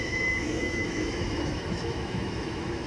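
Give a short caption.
Southern Class 377 Electrostar electric multiple unit running past while slowing for the station. A whine falls steadily in pitch as it brakes, over a running rumble and a steady high wheel squeal.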